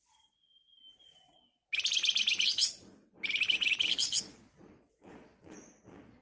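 Caged Javan fulvetta (flamboyan) giving a faint thin whistle, then two loud, rapid rattling trills of about a second each. A run of soft low knocks follows near the end.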